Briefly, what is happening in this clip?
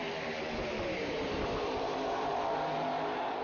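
Two drag-racing cars launching and accelerating at full throttle down the strip.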